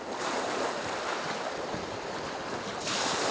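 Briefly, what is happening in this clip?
Black Sea surf.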